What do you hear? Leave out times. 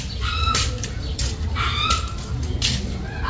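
Chickens calling in short clucks, one call longer and drawn out, among scattered sharp clicks and rustles.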